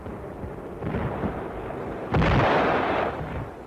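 Artillery shell explosions: a rumbling burst builds about a second in, then a much louder blast comes a little past halfway and dies away.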